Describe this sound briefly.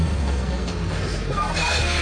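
Tata truck's diesel engine pulling steadily as the tractor-trailer crawls through mud.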